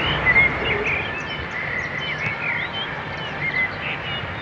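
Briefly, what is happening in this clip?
Birds chirping and calling, faint, in a mix of short whistles and chirps.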